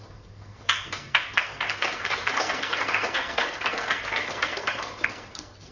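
An audience clapping: a couple of separate claps about half a second in, then a steady round of applause lasting about four seconds that fades away near the end. A steady low hum runs underneath.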